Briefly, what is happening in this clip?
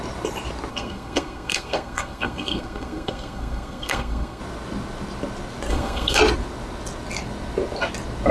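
Close-miked chewing and biting of food, pork sisig and crispy chicharon bulaklak.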